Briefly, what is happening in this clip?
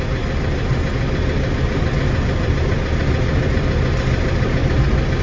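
Ford Fiesta diesel engine idling unevenly, heard from inside the cabin: it is misfiring, which the mechanic puts down to two injectors not working.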